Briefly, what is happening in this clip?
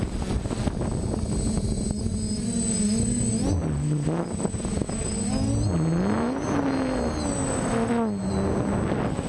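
A DJI F550 hexacopter's six motors and propellers whirring, recorded from on board during fast flight. Their pitch swoops up and down again and again as the throttle changes, over a steady high-pitched whine.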